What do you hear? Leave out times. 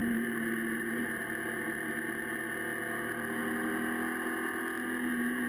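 Motorcycle engine running under way at road speed, its pitch climbing and dropping back several times as the throttle and gears change.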